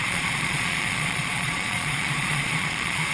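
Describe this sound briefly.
Can-Am Renegade 800 ATV's V-twin engine running hard at speed on a dirt road, its pitch rising and falling a little with the throttle.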